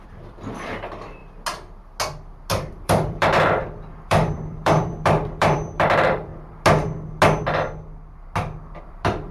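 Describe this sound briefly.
Hand hammer blows on a hot billet of forge-welded rasp, wagon-tire steel and wrought iron on the anvil, many with a short metallic ring.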